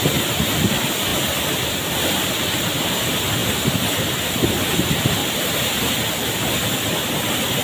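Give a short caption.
Waterfall plunging onto rock and into a pool just below it: a steady, loud, unbroken rush of falling water.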